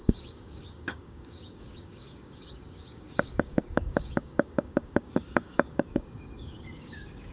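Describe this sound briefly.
Toothed plastic meat-tenderizer mallet pounding thin slices of raw meat on a wooden cutting board: rapid, evenly spaced knocks in runs with short pauses between them.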